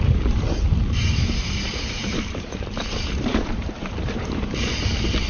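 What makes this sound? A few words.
bicycle freehub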